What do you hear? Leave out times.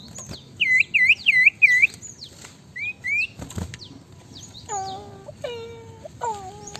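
Sirtu (common iora) singing: repeated short bursts of rapid high chirps and trills, many slurring downward.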